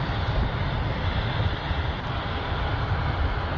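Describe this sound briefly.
John Deere S680 combine harvesting corn while unloading on the go, with a John Deere 8R tractor pulling a grain cart alongside: the diesel engines and threshing machinery run in a steady, continuous drone with a heavy low rumble.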